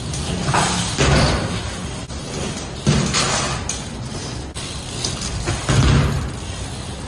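BMX bike thudding down onto concrete during flat-ground hops: several sharp thuds with a short echo, the strongest about one, three and six seconds in.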